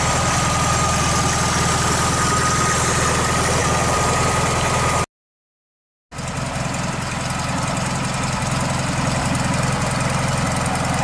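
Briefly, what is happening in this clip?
1969 Volkswagen Beetle's air-cooled flat-four engine idling steadily, with a thin whine riding above it that creeps slightly up in pitch.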